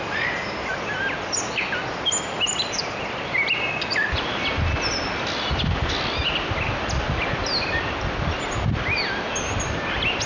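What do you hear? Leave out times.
Gray catbird singing: a long, rambling run of varied short squeaky and whistled notes with scarcely a pause. A few low thumps come through now and then.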